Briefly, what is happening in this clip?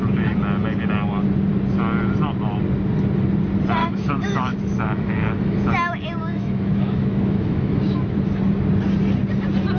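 Steady in-flight cabin drone of a Boeing 787 Dreamliner: a constant low hum under a rushing noise, with indistinct voices over it. The level dips briefly a few times.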